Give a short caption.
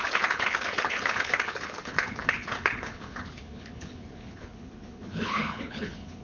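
Audience applauding.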